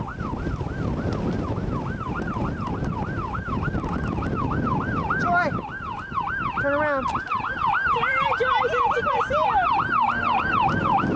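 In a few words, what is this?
siren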